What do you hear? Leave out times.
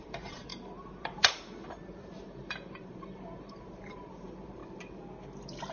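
A glass jar with a metal screw lid being handled on a bar counter: the lid is twisted off and set down, giving a series of sharp clinks and knocks.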